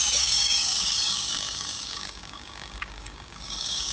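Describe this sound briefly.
Hobby servo in a robot arm's shoulder, whining as its geared motor drives the arm toward a commanded 180 position.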